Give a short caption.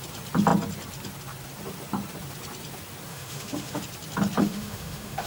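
European goldfinch and Eurasian bullfinches pecking and scrabbling at sunflower seeds in a plastic feeder tray: irregular taps, scratches and seed rattles, some in quick clusters.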